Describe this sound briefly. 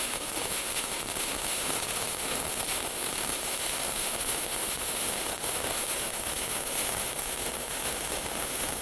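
Stick (SMAW) welding arc on steel pipe, crackling steadily as a 7018 rod is run at about 78 amps for the cap pass.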